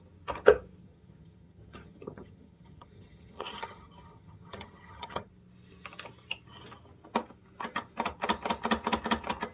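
Power cord being pulled out of a Siemens SynchroPower vacuum cleaner's retractable cord reel, ending in a fast run of clicks, about eight a second, near the end. A loud knock about half a second in as the vacuum is set down on the wooden bench, with scattered handling clicks between.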